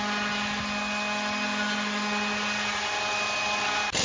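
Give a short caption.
Table saw running with no load, a steady motor whine.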